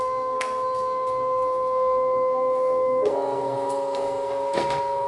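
Brother ScanNCut cutting machine scanning vinyl on its mat: a steady motor whine as the mat is fed through, changing to a different pitch about three seconds in.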